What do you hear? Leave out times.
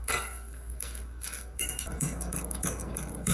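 Spoon and fork knocking and clinking against a ceramic bowl and a jar while mustard and mayonnaise are spooned into crumbled boiled egg.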